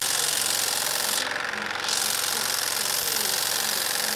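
Impact wrench hammering steadily on the centre screw of a two-jaw puller, working to draw a tight press-fit pulley off a power steering pump shaft.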